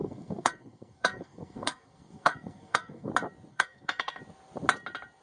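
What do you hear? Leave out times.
Hand hammer striking a hot steel hammer head on an anvil, each blow ringing.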